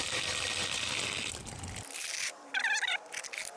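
Water running from an outdoor spigot and splashing onto the ground and bucket, cutting off about one and a half seconds in. After it, a few light metallic clicks of steel sockets knocking together in a plastic bucket, and a brief high wavering call about two and a half seconds in.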